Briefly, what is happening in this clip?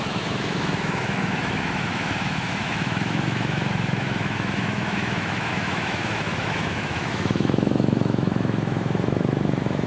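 Outdoor street noise of vehicle traffic.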